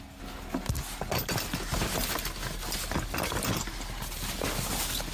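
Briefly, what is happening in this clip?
Clicks, knocks and rattles of a Jeep's tailgate latch, doors and the gear inside being handled.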